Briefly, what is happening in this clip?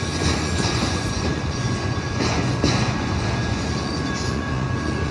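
Freight train of enclosed autorack cars rolling past, a steady rumble of steel wheels on rail with scattered clicks over the rail joints and a thin, steady squeal from the wheels.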